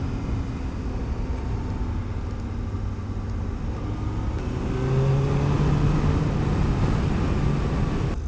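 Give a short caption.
2015 Suzuki GSX-S750's inline-four engine, intake silencer removed, under way on the road: the engine note climbs in several rising pulls as it accelerates and holds steady between them, over a constant rumble of wind and road noise.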